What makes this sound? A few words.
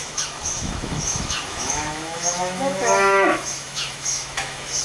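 cow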